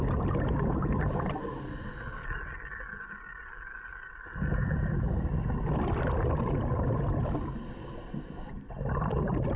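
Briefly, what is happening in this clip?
Scuba diver breathing through a regulator underwater.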